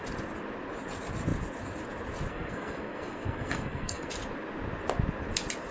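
Cardboard pieces being handled and laid down on a stone floor: light rubbing and scattered taps, with a few sharper clicks about four and a half seconds in, over a steady background hiss.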